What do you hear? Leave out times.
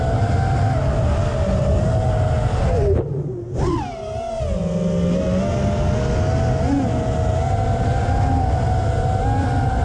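Brushless motors and 5-inch three-blade props of an FPV racing quadcopter whining steadily, the pitch wavering with throttle over a rush of prop wash and wind.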